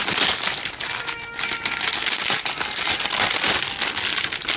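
Clear plastic bag holding plastic model-kit runners being handled and crinkled, an irregular run of crackles and rustles.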